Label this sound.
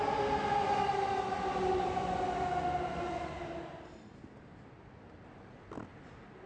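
train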